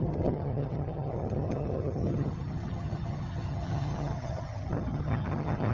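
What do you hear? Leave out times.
Wind buffeting the microphone over a steady low rumble from an electric scooter rolling along a footpath.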